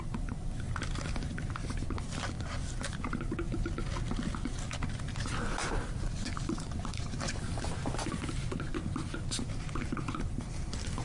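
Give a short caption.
Close-miked inaudible ASMR whispering with wet mouth sounds: a continuous run of small clicks and crackles, with no clear words.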